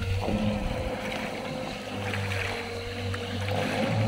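Small boat's electric outboard motor running across the water as a faint steady whine, over wind rumbling on the microphone and small waves lapping at the shore.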